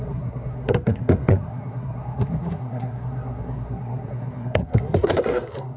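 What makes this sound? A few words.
motor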